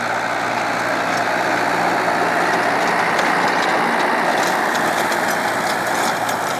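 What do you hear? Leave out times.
Mahindra 575 tractor's four-cylinder diesel engine running under steady load while its 6-foot rotavator churns the soil. It grows louder as the tractor comes close, with scattered knocks and rattles from the working rotavator.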